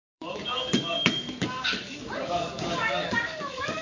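Children's voices chattering and calling out in a gym, with two sharp knocks about a second in.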